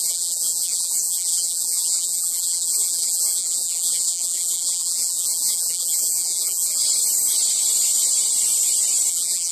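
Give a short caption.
Cicadas singing.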